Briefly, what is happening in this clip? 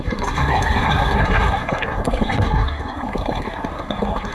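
A scuba diver breathing through a regulator underwater: a hiss on each inhale.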